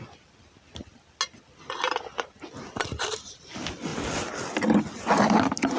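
A few sharp clicks, then rustling of dry reed stems and twigs, growing louder in the second half, as a fishing rod is moved out through them.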